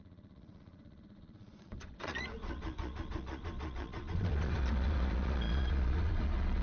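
Mini excavator's diesel engine cranked by its starter for about two and a half seconds, then catching about four and a half seconds in and running steadily. It is started to check an engine fault, and it sounds good on starting.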